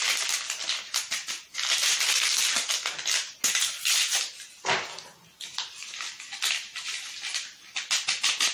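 Wire whisk beating flour into chocolate cake batter in a plastic bowl: quick scraping strokes in bursts, turning into a fast even run of several strokes a second near the end.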